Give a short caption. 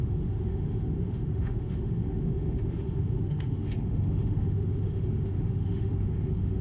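Steady low rumble and hum of a jet airliner's cabin while the aircraft waits on the taxiway, with one steady humming tone running through it.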